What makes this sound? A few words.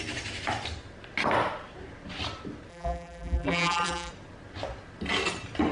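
knife chopping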